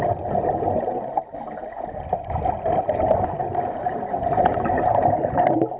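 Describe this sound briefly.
Muffled underwater sound through a camera housing.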